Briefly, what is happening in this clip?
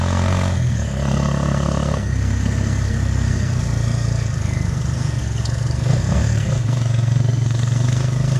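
Motorcycle engine of a Philippine tricycle (motorbike with a sidecar) running under way, heard from inside the sidecar. Its pitch shifts up and down several times with the throttle.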